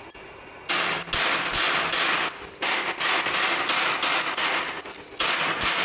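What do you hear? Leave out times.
Metalworking noise in a workshop.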